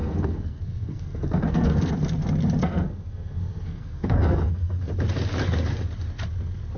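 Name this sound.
garbage truck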